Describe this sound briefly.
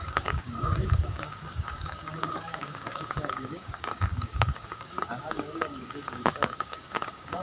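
Outdoor ambience: faint background voices under a steady high-pitched drone, with scattered short clicks throughout.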